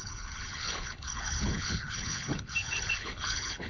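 Spinning fishing reel whirring steadily, with a faint high whine and a brief dip about twice a second, as line runs on it while jigging for giant trevally.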